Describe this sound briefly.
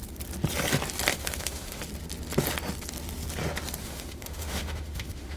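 Dyed gym chalk crushed and rubbed between hands: soft powdery crunching and crackling, with louder sharp crunches scattered through.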